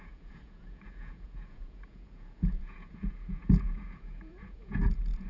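Wind rumbling on the microphone, with several loud knocks and bumps about two and a half, three and a half and five seconds in as someone right beside the camera brushes against it.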